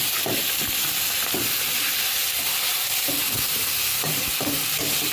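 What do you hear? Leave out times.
Pad thai noodles and sauce sizzling in a hot wok while a spatula stirs and scrapes against the pan.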